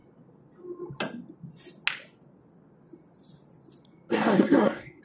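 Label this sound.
cough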